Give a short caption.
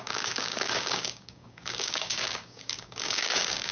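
Thin clear plastic bag crinkling and rustling as hands tear it open and pull out a small plastic figurine. The crinkling comes in stretches with brief pauses.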